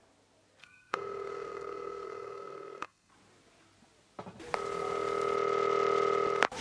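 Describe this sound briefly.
Telephone ringing over and over.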